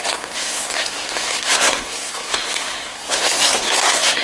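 Scattered scrapes and crackles of a hand spade working in soil and dry leaf litter, sparse at first and busier from about three seconds in.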